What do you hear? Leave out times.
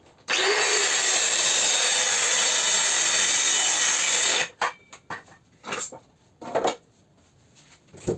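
Cordless circular saw cutting laminated plywood in four bursts.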